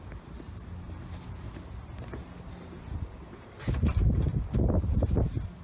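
Footsteps walking on brick paving, with low rumbling noise on a phone's built-in microphone that grows into heavier uneven thuds for a second or two near the end.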